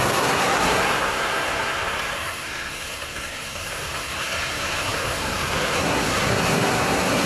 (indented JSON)
{
  "title": "內埤灣, Su'ao Township - sound of the waves",
  "date": "2014-07-28 15:20:00",
  "description": "Sound of the waves, At the beach\nZoom H6 MS+ Rode NT4",
  "latitude": "24.58",
  "longitude": "121.87",
  "altitude": "7",
  "timezone": "Asia/Taipei"
}